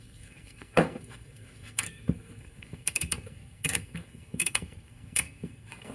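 Rotary wafer switches on a Zenith stereo console chassis being turned through their detent positions to work contact cleaner into them: a series of sharp, irregular clicks, about one a second, some in quick pairs.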